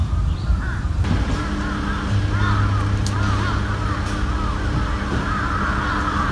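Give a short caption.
Birds calling outdoors, short calls repeated in quick runs.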